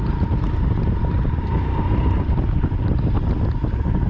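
Wind buffeting the microphone on a moving Royal Enfield Himalayan motorcycle, with its single-cylinder engine running steadily underneath.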